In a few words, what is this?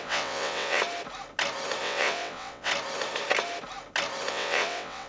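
printer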